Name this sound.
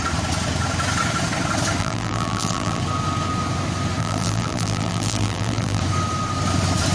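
locomotive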